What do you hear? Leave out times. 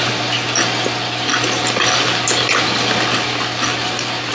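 Chewing a dip-coated Lay's cheddar and sour cream potato chip: a string of short, sharp crunches.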